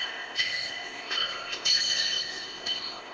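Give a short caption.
Pitched horseshoes clanking against steel stakes and other shoes: several sharp metallic clanks, each ringing on, in a large echoing arena.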